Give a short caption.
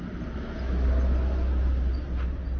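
Road traffic: vehicle engines running past on a street.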